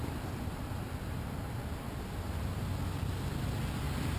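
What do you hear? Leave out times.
Steady city street traffic, with cars and motorbikes driving through an intersection as a continuous rumble.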